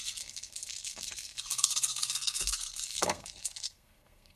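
A handful of plastic eight-sided game dice rattling as they are shaken in the hand, in two bouts, with a single knock about three seconds in.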